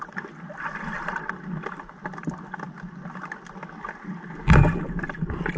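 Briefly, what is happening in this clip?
Underwater handling noise from a spearfisher's gear and a speared mullet: irregular knocks and rustles.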